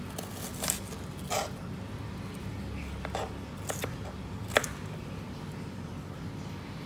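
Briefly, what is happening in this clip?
Kitchen knife chopping an onion on a plastic cutting board.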